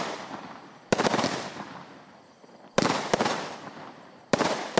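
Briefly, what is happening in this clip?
A 192-shot, 20 mm compound firework battery (Lesli Hurricane Force) firing its salvos: a string of sharp shots and star bursts, each ringing out and fading.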